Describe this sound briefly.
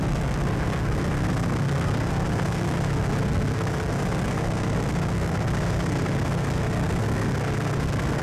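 Open-cockpit biplane in level flight, heard from inside the cockpit: the propeller engine drones steadily under constant wind noise, with no change in pitch.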